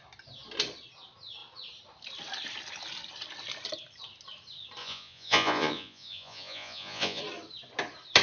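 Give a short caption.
A metal ladle scraping and clinking against an aluminium cooking pot as a fish curry paste is stirred.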